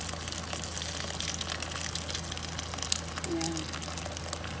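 A steady stream of water pouring and splashing into a large cooking pot of lamb in tomato and spice sauce, adding the cooking water before it is brought to the boil. A steady low hum runs beneath.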